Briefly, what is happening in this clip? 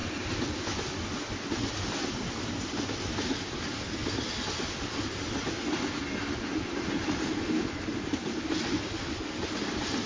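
Intermodal freight train of container flat wagons rolling past, a steady loud rumble with the wheels clicking over the rail joints.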